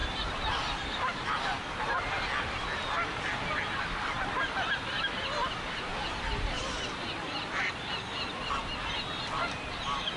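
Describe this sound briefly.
A flock of Canada geese honking on and off, many birds calling over one another.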